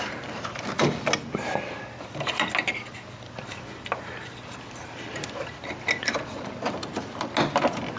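Plastic wiring connectors and harness being handled and pushed together by hand, giving scattered clicks and rattles: a sharp click about half a second in and another near the end, with softer handling noise between.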